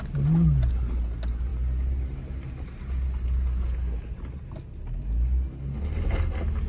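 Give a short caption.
Jeep engine running at low speed, heard from inside the cabin as it crawls over a rough, rocky dirt road, with a few knocks and rattles from the bumps.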